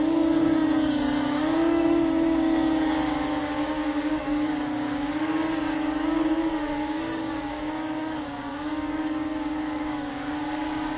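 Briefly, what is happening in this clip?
Quadcopter on a QAV400 frame with a 4S battery, its electric motors and propellers buzzing steadily in flight. The pitch wavers up and down with the throttle changes.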